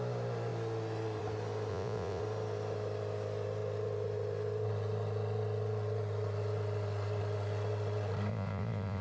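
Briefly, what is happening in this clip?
Corvette C8 Z06's 5.5-litre flat-plane-crank V8 running at a high, steady idle just after start-up.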